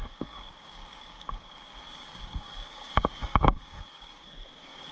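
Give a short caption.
River water rushing and splashing around an inflatable raft running small rapids.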